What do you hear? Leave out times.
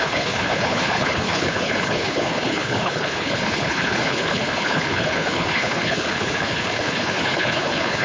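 Tank wagons of a freight train rolling past, a continuous rumble and clatter of steel wheels on the rails, with a steady high tone running through it.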